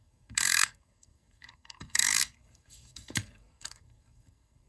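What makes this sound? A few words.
tape runner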